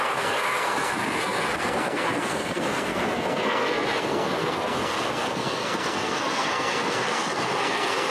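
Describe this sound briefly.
F/A-18 Hornet fighter jets' twin turbofan engines on landing approach.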